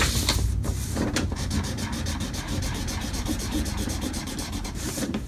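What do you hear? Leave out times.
Felt-tip marker rubbing back and forth on paper, colouring in with quick, even strokes.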